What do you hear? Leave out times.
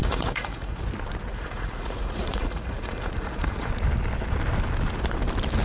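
Mountain bike descending a rocky trail at speed: wind rumbling on the microphone and tyres crunching over loose stones, with scattered clicks and rattles from the bike.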